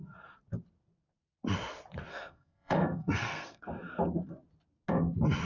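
Effortful breathing while hand cutters work through a rubber hose at the fuel tank, with a sharp snip about two and a half seconds in.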